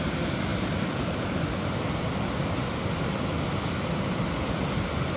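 Wind rumbling on the microphone: a steady, rushing noise with no distinct events.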